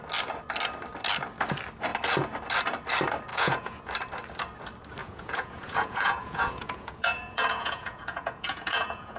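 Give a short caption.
Ratchet wrench clicking in short, irregular runs as exhaust header bolts are worked, with sharp metallic clinks of tools and bolts in between.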